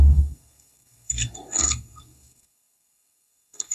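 Handling noise at a workbench: a dull low thump at the start, then a few light clicks and clinks of small metal parts being handled, a pair about one and a half seconds in and another near the end.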